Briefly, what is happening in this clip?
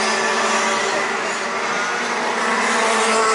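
Several Rotax Max 125 cc two-stroke kart engines racing around the circuit together. Their high, overlapping whines rise and fall as the karts accelerate and slow for corners.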